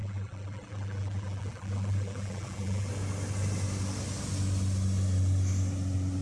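Motorboat engine running at speed with a steady low drone, getting louder as the boat approaches, over the hiss of its spray wake.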